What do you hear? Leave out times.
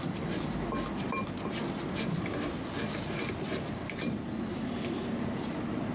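Light metallic ticking and clinking of a steel socket turning on the 18 mm caliper carrier bolts of a Land Rover Freelander 2's front brake as they are undone.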